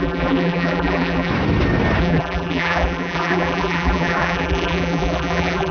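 Twin-engine narrow-body jet airliner climbing out after takeoff: steady engine noise with a deep rumble, easing slightly about two seconds in.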